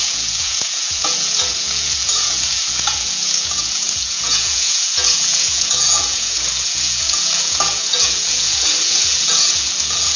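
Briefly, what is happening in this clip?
Sliced onions and whole spices sizzling in hot oil in a kadai, stirred continuously with a spatula that scrapes the pan in frequent short strokes; the onions have just gone in and are starting to fry.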